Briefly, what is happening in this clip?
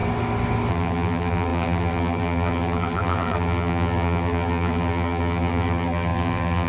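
Hand scrubbing carbon deposits out of a combustion chamber of a 5.7 Hemi aluminium cylinder head.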